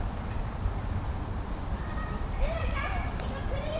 Children throwing rocks on the ice